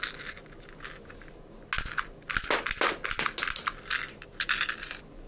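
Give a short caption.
Airsoft pistols firing BBs at a target box: a long series of sharp pops and clicks, mostly single shots with some quick strings, the cheap spring toy pistols cocked by racking the slide.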